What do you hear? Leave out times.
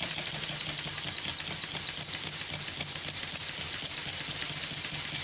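Stuart S50 single-cylinder model mill steam engine running fast on compressed air at about 5 psi, its exhaust and motion giving a rapid, even beat.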